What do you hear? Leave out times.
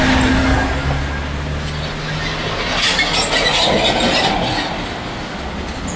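Road traffic.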